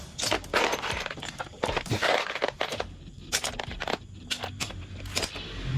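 Small metal motorcycle parts clinking and rattling as they are handled and dropped into a container: many sharp, irregular clicks in quick succession.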